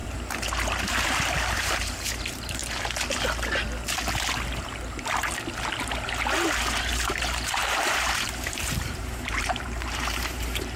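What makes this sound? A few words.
water splashing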